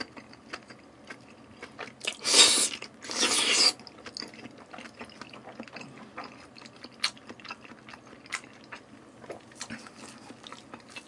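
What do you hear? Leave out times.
Close-up eating sounds from a mouth eating raw salmon strips in a soy dressing.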